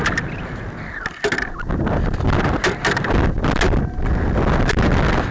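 Loud wind buffeting and rumble on the microphone of a camera riding on a model rocket, with frequent sharp knocks and crackles.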